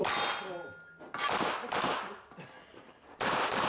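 Pistol-caliber carbine firing at steel targets: about five sharp strikes with metallic clangs, the first leaving a high ring for about a second. The gun itself is pretty quiet next to the steel.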